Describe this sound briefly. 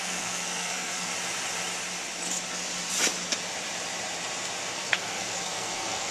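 2006 GMC Sierra engine idling with a steady hum.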